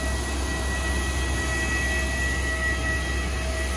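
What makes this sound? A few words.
jet turbine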